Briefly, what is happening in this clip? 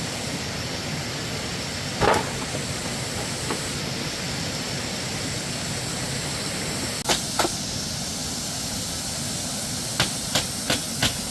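Sharp wooden knocks of bamboo poles and panels being handled and struck.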